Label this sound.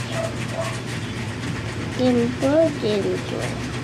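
voice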